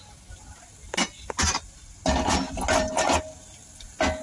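A metal spoon stirring crushed coriander and cumin seeds in hot oil, knocking and scraping against the metal pot in several separate strokes, a few of them ringing briefly.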